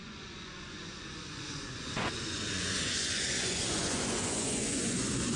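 Airplane engine drone passing over, growing steadily louder to a peak about four and a half to five and a half seconds in. There is a single sharp knock about two seconds in.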